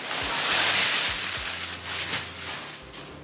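A plastic courier bag rustling and crinkling as a feeding pillow is pulled out of it, loudest about half a second in and dying down towards the end.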